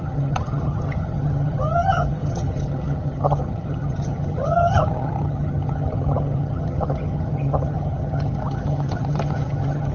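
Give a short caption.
Baby macaque crying.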